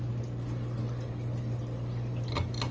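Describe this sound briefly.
Crown 52-inch ceiling fan running with a steady low motor hum.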